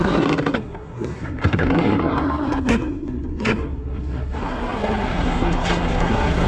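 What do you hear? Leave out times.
Semi truck idling steadily while the sawdust trailer's door is forced shut.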